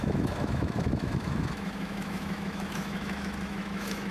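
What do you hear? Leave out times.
Van engine running.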